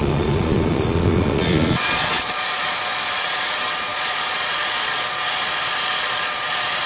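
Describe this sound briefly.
Table saw with a dado blade running, cutting into a turned wooden hollow form to notch out its legs.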